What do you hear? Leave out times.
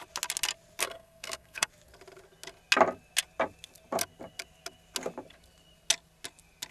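Irregular sharp clicks and knocks, hard and tick-like.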